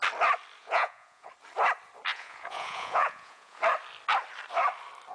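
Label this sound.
dog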